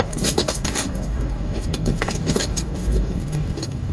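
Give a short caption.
Loose steel wheel spokes clinking and jangling against each other and the rim as a bundle is handled and spokes are threaded through the hub and rim.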